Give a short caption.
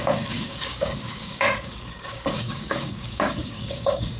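Minced meat frying in hot oil in a stone-coated nonstick pot.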